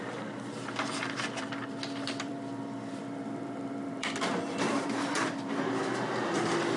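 Office photocopier running with a steady hum. There are light clicks from about a half to two and a half seconds in, a single sharp click about halfway through, and a few more clicks after it. The hum's pitch shifts a little near the end.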